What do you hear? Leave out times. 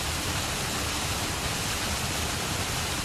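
Steady, even rushing noise spread across all pitches.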